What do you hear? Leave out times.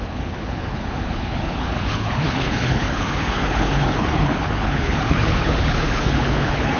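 Rainy city street ambience: a steady hiss of traffic and tyres on wet road with rain.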